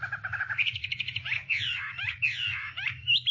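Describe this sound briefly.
Chinese hwamei (poksay Hongkong) singing loud, varied whistled phrases that slide up and down.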